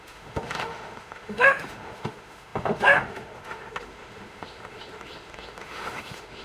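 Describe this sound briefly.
An animal's cries.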